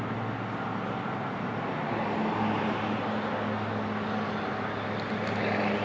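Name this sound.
engine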